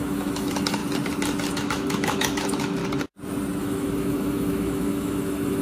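Steady electric hum from running kitchen appliances, with a run of light crackles from hot cooking oil in a stainless steel pan that grows busier over a couple of seconds and then stops. The oil is heating toward smoking point. The sound drops out for a split second about halfway.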